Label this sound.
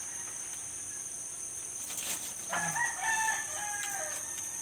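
rooster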